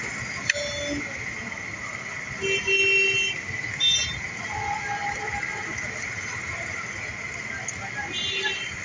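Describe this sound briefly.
Street traffic noise with vehicle horns tooting in short blasts about half a dozen times, over a steady background hum and distant voices.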